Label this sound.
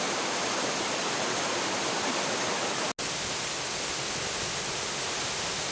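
waterfall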